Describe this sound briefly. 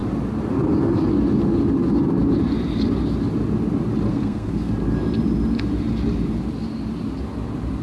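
Low, steady rumbling background noise that swells a few times, with no clear single event in it.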